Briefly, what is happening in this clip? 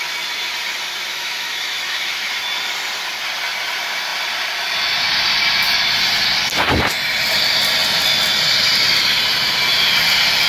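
HO scale model train running, with four GEVO diesel locomotives leading a string of coal cars.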